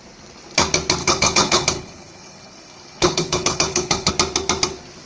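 Metal tuna can knocked rapidly against the rim of a stainless steel saucepan to shake the tuna out into the sauce: two runs of quick, even clinks, the first about a second in and a longer one from about three seconds in.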